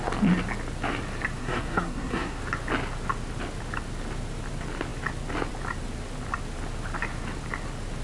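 A person chewing a mouthful of Red Baron French bread pizza with a hard, dry crust: soft, irregular crunches and mouth noises, about one or two a second, with a firmer crunch about half a second in.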